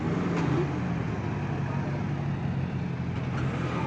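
Tractor diesel engine running steadily under heavy load, hauling a loaded trailer across soft ground, its exhaust puffing black smoke.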